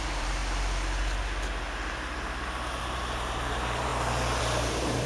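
Steady outdoor background noise with a low rumble, cutting off suddenly near the end.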